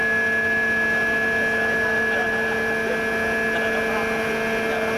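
Flood pump station machinery running: a steady, loud mechanical hum made of several fixed tones, unchanging throughout.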